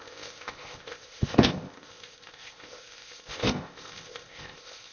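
Gym chalk powder being crushed and pressed by hand: a steady crumbly crunching, with two heavier squashing thuds, about one and a half seconds in and again about two seconds later.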